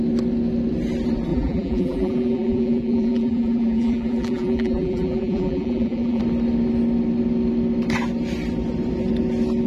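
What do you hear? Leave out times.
Steady droning hum inside a parked airliner's cabin, the running noise of the aircraft's air-conditioning and power systems while it waits at the gate.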